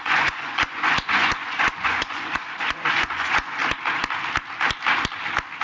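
Audience applauding, with sharp claps standing out at an even beat of about three a second.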